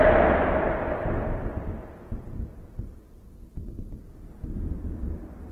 Altstadt, Düsseldorf, Deutschland - Düsseldorf, Bridge Oberkassel, bridge abutment
Inside the bridge abutment of the Oberkasseler bridge. The sounds of car traffic and trams passing by and reverbing in the inner bridge hall.
This recording is part of the exhibition project - sonic states
soundmap nrw - topographic field recordings, social ambiences and art places
Düsseldorf, Germany, 19 November 2012